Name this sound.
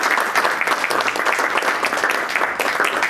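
applause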